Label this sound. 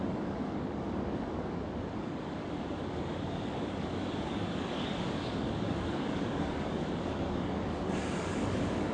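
ambient noise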